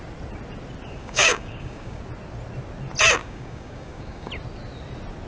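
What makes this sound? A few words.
bird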